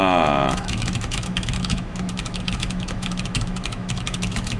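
Rapid typing on a computer keyboard: a dense, continuous run of key clicks lasting several seconds, over a low steady hum.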